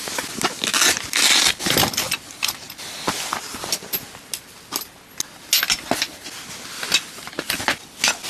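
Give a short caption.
Camping gear being set up by hand: a folding camp cot with a metal frame and a folding camp table, with fabric rustling and a string of sharp clicks and clacks as the frames are opened and snapped into place.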